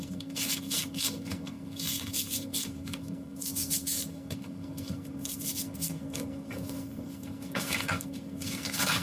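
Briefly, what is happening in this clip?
Kitchen knife cutting leeks on a wooden cutting board.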